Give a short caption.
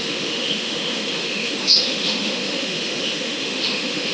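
Outdoor bush ambience: many short, high bird chirps and twitters scattered throughout over a steady high background hiss.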